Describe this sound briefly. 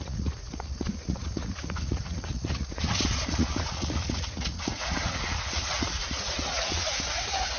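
Rhythmic footfalls of someone jogging on a concrete path, a steady run of thuds.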